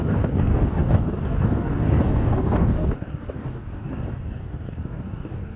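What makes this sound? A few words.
vehicle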